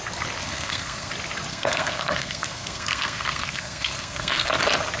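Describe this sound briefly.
Water trickling and pouring along a split-bamboo channel, with irregular sharp clicks and rattles of snail shells being picked up and set down on a banana leaf.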